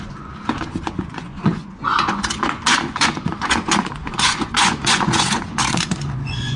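Hand ratchet with a 5/16 socket clicking in quick strokes, about three clicks a second from about one and a half seconds in, as a bolt on a Land Rover Discovery 3's underbody cover is undone. A low steady hum starts near the end.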